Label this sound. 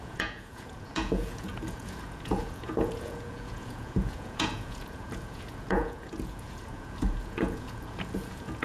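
stirring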